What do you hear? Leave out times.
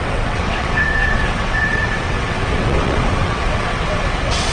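Steady low diesel rumble of a concrete pump truck working a pour.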